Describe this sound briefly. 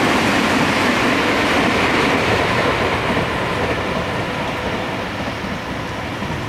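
Electric commuter train running past on the track.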